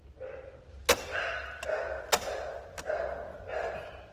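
Sharp metallic clicks and knocks, about five of them, as aluminium busbars are shifted and seated on the terminal studs of a lithium cell bank. A rough, continuous scraping sound runs between the clicks.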